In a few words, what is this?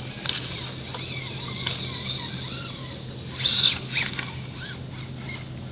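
leaf litter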